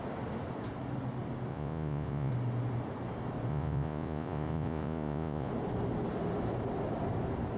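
Steady low mechanical rumble, with a low hum that swells about a second in and fades out after about five seconds.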